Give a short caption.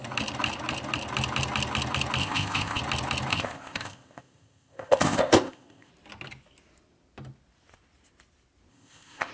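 Juki TL2010Q sewing machine topstitching with heavy Tex 69 thread through many layers of leather, foam and lining: it runs slowly with distinct needle strokes.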